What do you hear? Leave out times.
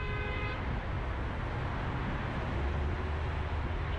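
Steady car and traffic road noise while driving through city streets, with some wind on the microphone.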